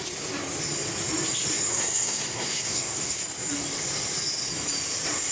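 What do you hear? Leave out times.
Freight train box wagons rolling past on a curve: wheel flanges squealing in thin, high tones that come and go, over a steady rumble and clatter of wheels on rail.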